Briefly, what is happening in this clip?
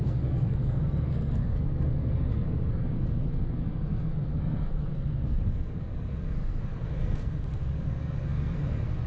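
Steady low rumble of a moving coach heard from inside the passenger cabin: engine and tyre noise on the road.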